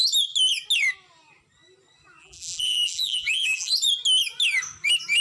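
Oriental magpie-robin (kacer) singing loud, rapid runs of whistled notes that slide up and down. One burst ends about a second in, and after a pause of about a second and a half a longer burst starts.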